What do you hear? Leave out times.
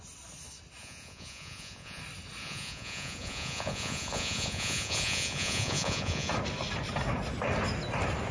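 Small narrow-gauge steam locomotive hauling open carriages past, growing louder as it approaches: steam hissing.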